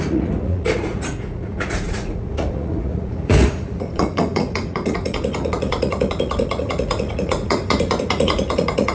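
A metal spoon stirring cornstarch into lemon juice in a small drinking glass, clinking against the glass in a quick, even run of many light clinks a second from about four seconds in. Before that come a few light rustles and one sharp knock, the loudest sound.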